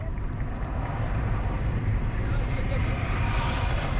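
Steady road and engine rumble inside a moving car's cabin, with a hiss of noise that grows louder in the second half.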